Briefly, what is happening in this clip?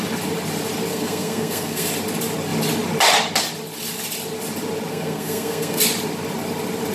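Steady hum of a kitchen extractor fan, with scattered clatters and knocks of pots and utensils.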